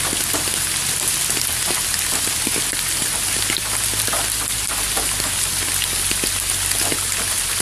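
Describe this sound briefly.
Light rain falling on a surface: a steady hiss dotted with many small scattered drop ticks, over a faint low rumble.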